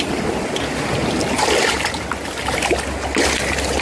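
A hooked striped bass splashing and thrashing in shallow water as it is pulled in to the rocky shore, with a few sharp knocks.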